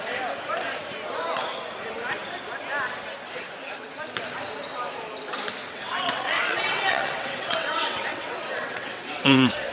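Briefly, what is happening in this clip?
Distant voices of players chatting in a large, echoing gym, with rubber dodgeballs now and then bouncing on the hardwood floor.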